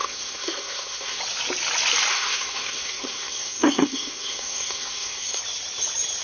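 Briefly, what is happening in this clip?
Shallow stream trickling over stones, with splashes and drips as a wet blanket is worked and lifted in the water.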